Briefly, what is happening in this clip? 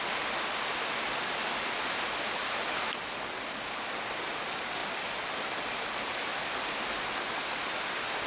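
Waterfall cascading down a rock face: a steady, even rush of falling and splashing water, strongest in the hiss range.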